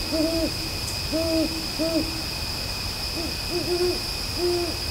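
Burrowing owls giving a series of short, low hoots, some in pairs of a quick note and a longer one, over a steady high insect trill.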